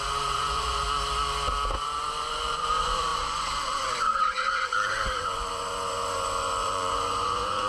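Two-stroke racing kart engine heard onboard. Its note falls as the kart slows into a tight corner, with a short scrub of tyre noise around halfway, then climbs steadily as the kart accelerates away.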